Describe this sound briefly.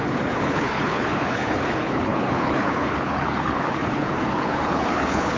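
Steady road traffic noise, an even rush of passing cars with no single event standing out.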